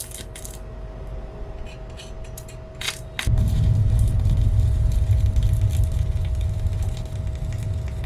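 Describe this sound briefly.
Stick (arc) welding with a mini inverter welder set to about 100 amps on a 2.5 mm rod: the arc crackles and sputters. Scattered sharp crackles come first.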